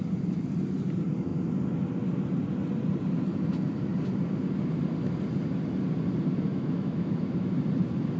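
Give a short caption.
Airliner cabin noise on approach to landing: a steady low rumble of jet engines and airflow heard from a window seat, with the flaps extended.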